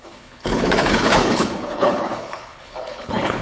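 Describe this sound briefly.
Large wooden 2x4 frame being tipped down and set onto concrete blocks.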